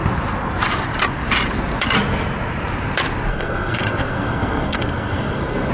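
A camera tripod being set up and adjusted: several short, sharp clicks and knocks as its legs and head are handled and locked, the loudest about two and three seconds in, over steady background noise.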